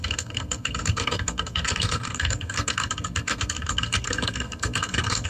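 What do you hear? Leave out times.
Fast, continuous typing on a mechanical keyboard with Gateron Yellow linear switches: a dense run of key clacks with a couple of short pauses.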